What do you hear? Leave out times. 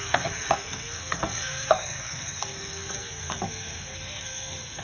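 Sliced bell peppers and onions sizzling steadily as they fry in a saucepan on a gas hob.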